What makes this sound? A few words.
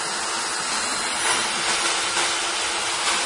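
router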